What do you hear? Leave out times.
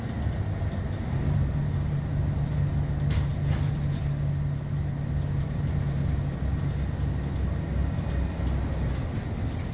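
Scania K230UB bus's rear-mounted five-cylinder diesel engine running while the bus drives, heard from the back of the passenger cabin over road and tyre noise.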